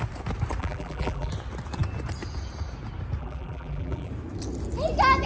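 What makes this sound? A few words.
children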